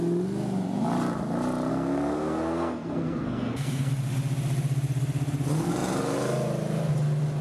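A Dodge Challenger R/T's V8 revving and accelerating, its pitch climbing in several rising sweeps. After a cut, a classic Ford Mustang fastback's V8 runs at low speed with a pulsing beat, rising briefly about five and a half seconds in.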